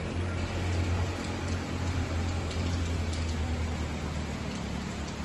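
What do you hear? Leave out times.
Steady rain falling on rainforest foliage, with scattered single drops ticking. Under it a low steady hum.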